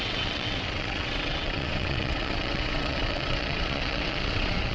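Royal Enfield Hunter 350 single-cylinder motorcycle running steadily at highway speed, its engine heard through heavy wind rush on the handlebar-mounted action camera.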